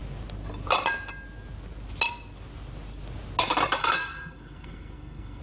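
Porcelain clinking as the ink brush is rinsed in a ceramic water bowl and knocked against the dishes: a couple of light knocks about half a second in, one sharp ringing clink a little before halfway, and a quick flurry of clinks near four seconds.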